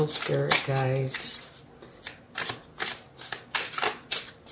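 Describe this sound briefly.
A deck of tarot cards being shuffled by hand: a long run of quick, irregular slaps and flicks of card against card.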